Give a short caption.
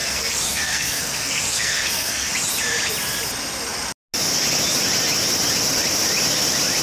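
Steady, high-pitched chorus of insects in summer woods.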